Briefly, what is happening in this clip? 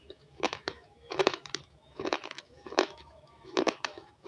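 Close-miked mouth crunching a spoonful of dry crumbles.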